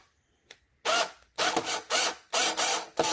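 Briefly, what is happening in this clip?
Cordless electric screwdriver running in many short pulses.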